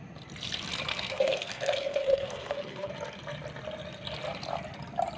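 Water poured from a jug into a glass jar, the stream splashing in about half a second in; the pitch of the filling jar rises slowly as the water level climbs.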